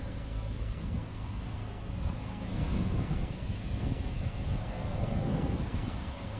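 An engine running steadily with a low, even hum, and wind buffeting the microphone more strongly from about two and a half seconds in.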